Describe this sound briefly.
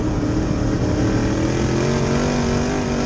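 Sportsman dirt late model race car's V8 engine, heard from inside the cockpit at racing speed. It revs up along the straights and falls off into the turns, rising and dropping in pitch several times.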